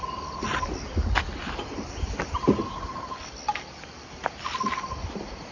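A small creature's trilling call, three short pulsed trills at one steady pitch spaced a couple of seconds apart, over faint outdoor noise, with scattered footsteps and light knocks on a dirt track.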